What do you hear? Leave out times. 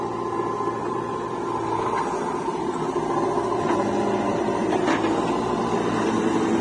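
Diesel engine of a JCB backhoe loader running steadily under load as the backhoe arm digs soil and swings it over to a tractor trolley.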